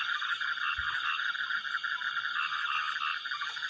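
A chorus of frogs calling, a dense fast trilling that goes on steadily and faintly.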